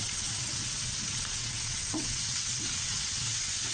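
Onion, capsicum and freshly added crumbled paneer sizzling steadily in a pan on high flame, with a wooden spatula knocking against the pan a few times as it stirs.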